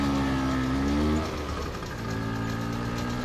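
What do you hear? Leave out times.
Motor scooter engine running as it rides in.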